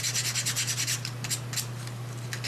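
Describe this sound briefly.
Small 3D-printed plastic lure body being rubbed and sanded by hand, in runs of scratchy strokes with short pauses.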